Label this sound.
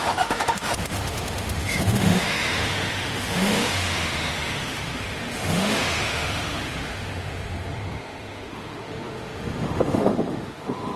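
truck engine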